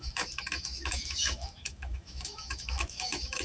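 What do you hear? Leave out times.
Blade scraping the coating off a copper trace on an LED TV's circuit board, heard as faint, quick, irregular scratches and ticks.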